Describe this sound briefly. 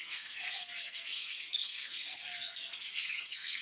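A flock of budgerigars chattering and chirping without a break in aviary cages.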